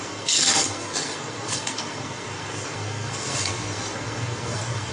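Hot salt sifting through a wire-mesh skimmer into a steel kadhai as roasted black chickpeas are separated from it, with a short hiss of pouring salt about half a second in and light scrapes and clicks of metal on metal. A low steady hum runs underneath.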